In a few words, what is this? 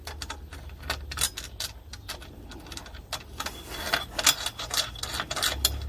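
ratchet wrench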